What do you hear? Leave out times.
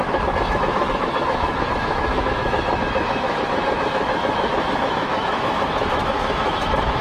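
Bulldozer working: diesel engine running steadily, with the clank of steel tracks and a reversing alarm beeping in short spells a few times.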